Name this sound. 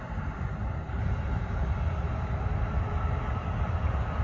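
jet engine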